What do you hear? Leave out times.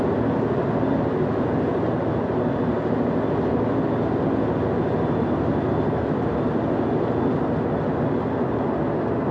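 Steady engine and tyre noise heard inside a car driving at motorway speed, a low, even hum with road noise.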